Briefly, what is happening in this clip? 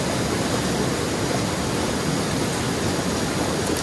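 Stream water running, a steady even rush with no changes.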